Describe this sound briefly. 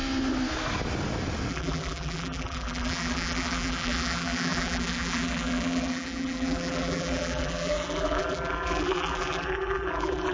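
Motorcycle engine and exhaust heard from right beside the silencer, pulling hard with the pitch rising.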